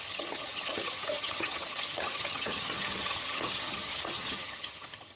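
Diced onions sizzling as they sauté in a stainless steel pot, a spoon stirring them with light scrapes and clicks against the pot. The sound drops out briefly near the end.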